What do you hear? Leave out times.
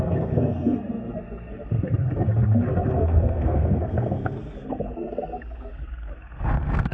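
Scuba diver's regulator breathing underwater.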